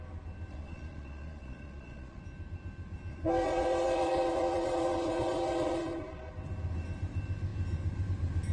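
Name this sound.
train horn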